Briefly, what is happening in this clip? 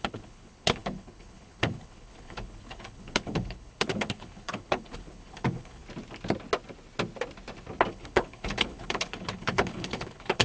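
Rain pelting a parked car's windshield and roof, heard from inside the car.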